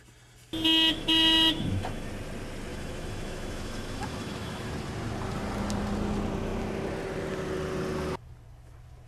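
Two short, loud blasts of one pitched tone about half a second in, then a steady wash of street and traffic noise that cuts off suddenly near the end.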